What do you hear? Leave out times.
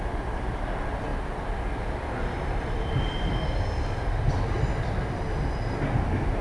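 LMS Princess Royal class 4-6-2 steam locomotive 6201 Princess Elizabeth drawing slowly into the station with its train.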